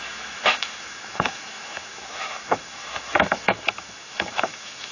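Handling noise: scattered sharp clicks and taps over a faint room hiss, a few light ones at first and then a quick cluster of louder ones a little past the middle.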